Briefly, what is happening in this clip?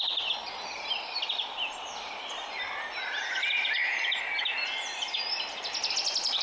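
Several songbirds singing and calling.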